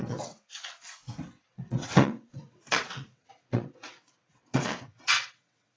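Plastic shrink wrap crinkling and tearing as it is stripped from a metal trading-card tin, with the tin's lid lifted off near the end. About a dozen short crackling rustles with brief pauses between them.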